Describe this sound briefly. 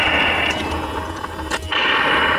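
Suction through a clear tube drawing honey out of opened stingless bee (Heterotrigona itama) honey pots: a rushing hiss of air and honey in stretches, broken by short sudden gaps.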